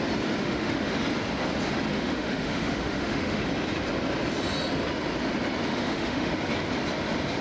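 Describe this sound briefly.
Freight cars of a passing CSX train rolling by close at hand: a steady loud rolling noise of steel wheels on rail.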